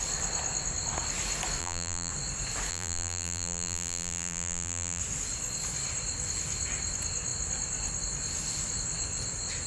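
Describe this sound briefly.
Night insects chirping steadily and faintly, two trills at different pitches, the lower one pulsing, with a few faint taps.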